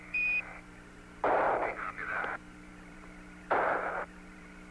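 A short Quindar beep on the Apollo air-to-ground radio loop, a single steady tone of about a third of a second that marks the end of a CAPCOM transmission. It is followed by two brief bursts of radio static, about a second apart, over a steady low hum.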